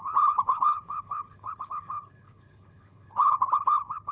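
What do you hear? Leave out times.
Zebra dove (perkutut) singing.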